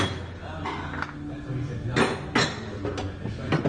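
Steel drive shafts and parts clinking and clanking against one another as they are rummaged through in a pile. There is a sharp clank just after the start and two more close together about halfway through, with lighter knocks in between.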